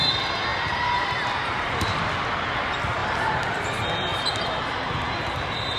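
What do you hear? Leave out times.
Indoor volleyball in a large, echoing hall: volleyballs being struck and bouncing amid a constant crowd din, with short high whistle blasts coming again and again from the courts. Players and spectators shout and cheer through it.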